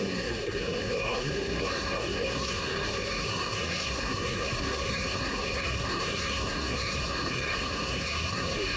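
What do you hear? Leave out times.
Hoover front-loading washing machine's drum motor whining as it turns a heavy wet carpet.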